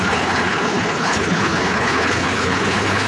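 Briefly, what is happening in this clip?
Diesel engines of loaded Scania timber lorries running as they move off and pull away. The engine note rises and drops several times.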